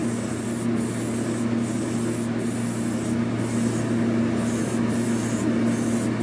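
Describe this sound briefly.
Airbrush spraying paint onto a plastic model car body in short, repeated hissing bursts, over a steady motor hum.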